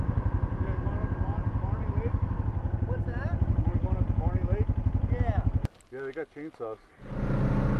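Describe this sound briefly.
Honda Rubicon ATV engine running steadily under a rider on a rough trail.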